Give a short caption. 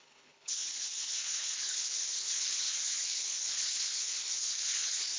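Airbrush spraying paint.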